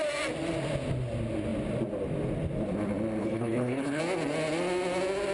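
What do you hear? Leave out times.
Chevrolet Cruze Súper TC2000 race car's engine heard on board at racing pace.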